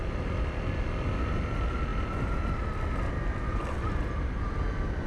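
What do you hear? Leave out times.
Honda CRF250L's single-cylinder four-stroke engine running steadily while riding on a gravel road, with wind noise on the microphone.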